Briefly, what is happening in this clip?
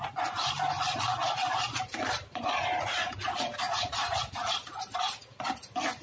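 A spoon scraping and stirring khoya around a nonstick frying pan in quick, rapid strokes. The fresh, soft khoya is being dry-roasted to firm it up.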